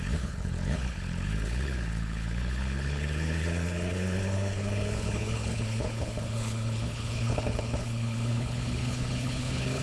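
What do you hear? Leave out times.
BMW S1000RR's inline-four engine under way with its exhaust end can removed.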